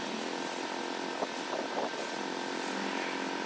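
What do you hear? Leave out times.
A steady mechanical hum throughout.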